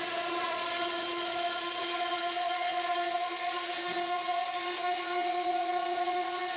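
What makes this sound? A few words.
passenger train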